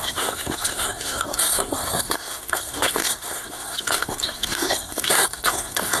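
A pig drinking from a nipple waterer, its mouth working the valve with irregular clicks and smacks.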